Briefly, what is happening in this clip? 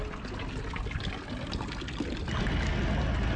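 City street traffic with a truck rumbling past.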